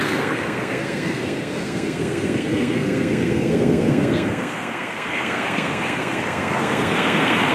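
Ocean surf breaking and washing up the beach, a steady rush that swells about three and a half seconds in and again near the end as waves come in.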